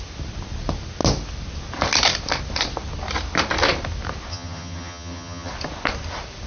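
Plastic LEGO pieces clicking and rattling as they are handled: one sharp click about a second in, a quick cluster of clicks over the next couple of seconds, and another single click near the end.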